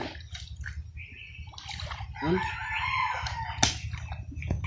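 A rooster crows once, about two seconds in, over small splashes and drips of water as the cast net is worked in the shallows.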